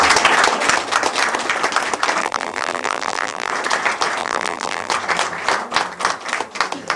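A small roomful of people applauding: a dense patter of hand claps that thins out toward the end.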